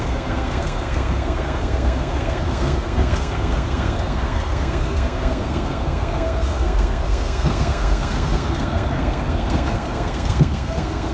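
IRT subway train running through a tunnel, heard from inside the car: a steady low rumble of wheels on the rails, with a few faint clicks over the track.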